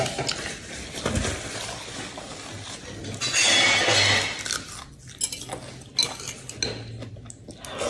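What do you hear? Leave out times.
Someone eating noodle soup: several long slurps of noodles and broth, with chopsticks and a spoon clinking lightly against the bowl in between.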